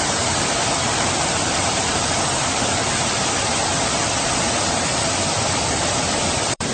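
Waterfall: a steady rush of water spilling off a rock overhang and splashing into the pool below. Near the end it drops out for a split second, then carries on unchanged.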